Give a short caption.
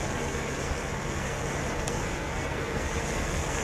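Motorcycle riding at steady road speed: wind rushing over the action camera's microphone, with the engine's low drone underneath and a faint steady high whine.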